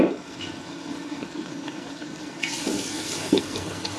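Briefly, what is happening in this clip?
Water poured into a pan of simmering tomato sauce and stirred in with a metal spoon, the sauce bubbling and sizzling in the pan.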